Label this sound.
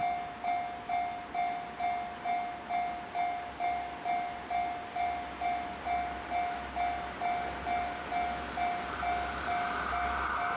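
crossing bell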